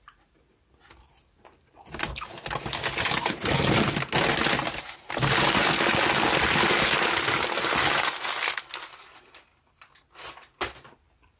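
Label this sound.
chewing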